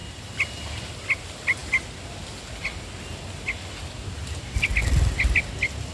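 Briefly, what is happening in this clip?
Young bulbul giving short, sharp, high chirps, repeated at irregular intervals.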